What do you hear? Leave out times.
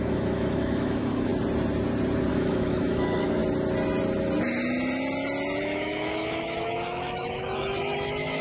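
Chevrolet Corvette C6 Z06's 7.0-litre LS7 V8 running hard at full throttle, heard from inside the car.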